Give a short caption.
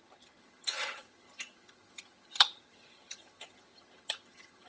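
Shellfish shell being cracked and picked apart by hand, with chewing in between.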